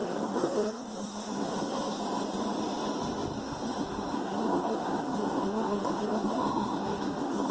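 Paddy thresher's spinning wire-loop drum stripping grain from rice bundles held against it, running with a steady dense mechanical noise. The level drops briefly about half a second in, then comes back.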